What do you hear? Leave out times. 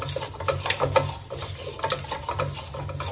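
Irregular rubbing, scraping and small clicks as a hand works inside a recessed ceiling light can and twists the bulb out of its socket, over a low uneven rumble.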